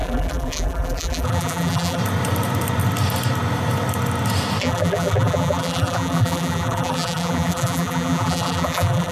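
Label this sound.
rotary switch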